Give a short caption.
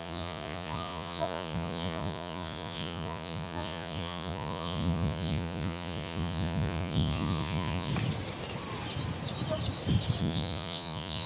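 Forest ambience.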